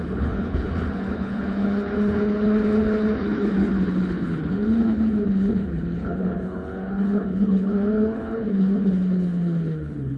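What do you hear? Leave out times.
Peugeot 206 1.6-litre four-cylinder engine under hard driving on a wet track, heard from inside the car.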